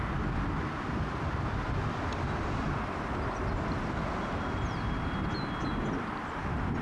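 Steady low rumble of distant vehicle noise, with a faint thin high tone in the middle.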